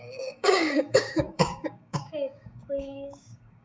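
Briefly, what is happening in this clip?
A child's wordless vocal reaction.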